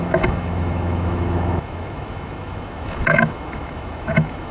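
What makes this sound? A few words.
bird pecking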